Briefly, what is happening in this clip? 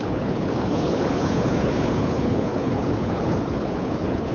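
Waves breaking and churning, with wind buffeting the microphone.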